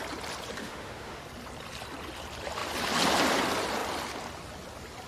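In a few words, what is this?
noise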